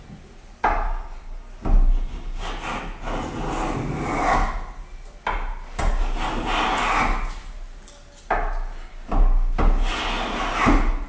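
Metal hand plane being pushed along a wooden board, several long rasping strokes as it takes shavings.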